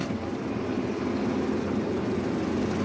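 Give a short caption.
Bobcat 337 mini excavator's diesel engine running steadily with a deep low hum while the machine works the dirt.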